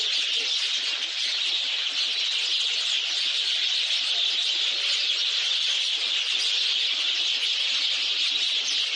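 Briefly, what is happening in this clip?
A dense chorus of many small birds chirping at once.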